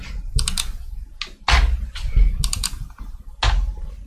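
Keys being pressed on a computer keyboard: about five separate, unhurried keystrokes as numbers are typed into a form.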